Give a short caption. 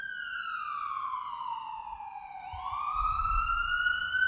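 Emergency-vehicle siren wailing in two slow rising-and-falling sweeps.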